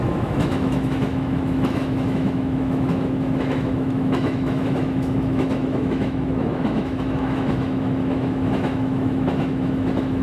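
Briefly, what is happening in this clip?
KiHa 127 series diesel railcar running.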